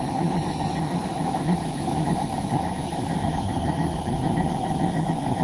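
Butane-fired live-steam garden-scale locomotive running steadily on rollers, an even, unbroken sound of engine and burner.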